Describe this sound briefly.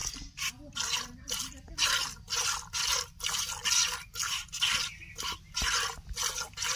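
Cow being milked by hand.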